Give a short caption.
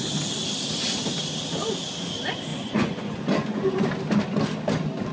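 Glasgow single-deck tram running along the track.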